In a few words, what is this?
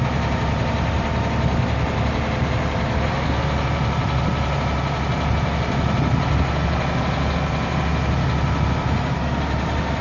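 diesel engine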